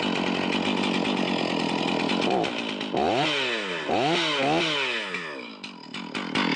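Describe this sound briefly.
Stihl MS461 75 cc two-stroke chainsaw with a skip-tooth chain.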